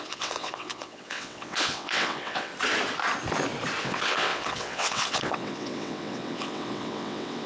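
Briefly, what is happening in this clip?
A plastic bag of cat treats crinkling and rustling in irregular, crackly bursts.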